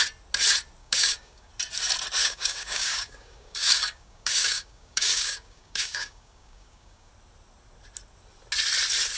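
Flat steel trowel scraping across the top of a freshly poured wet concrete curb: a series of short rasping strokes, a pause about six and a half seconds in, then a longer stroke near the end. The trowel is flattening and finishing the surface after fresh mud was added to fill a low spot.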